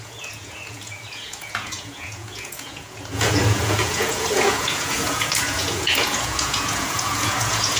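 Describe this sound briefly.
Onion pakoras deep-frying in hot oil in a kadai, a crackling sizzle.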